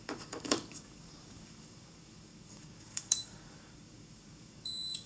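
A USB-C plug clicking into a FNIRSI HS-02B soldering pen, a single click about two and a half seconds in, then one short high beep from the pen near the end. The pen is powering up normally with the cable reversed.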